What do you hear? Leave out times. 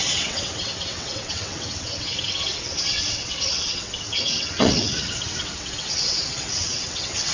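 Small birds chirping and calling, in quick runs of short high notes that come again and again.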